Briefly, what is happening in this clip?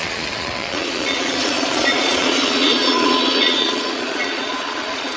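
Lionel O-gauge model trains running on three-rail track, with a steady rolling rumble of wheels and motors.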